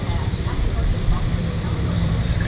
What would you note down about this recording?
In the street, In front of the traditional architecture, Traffic Sound